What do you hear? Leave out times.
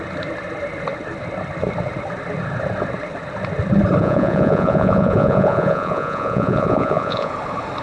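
Underwater sound of a scuba diver breathing through a regulator.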